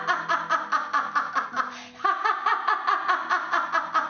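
A woman laughing hard on an open "ah" vowel in rapid, even "ha-ha-ha" pulses, about five a second. It is a deliberate laughter-yoga laugh, in two long runs with a breath between them about two seconds in.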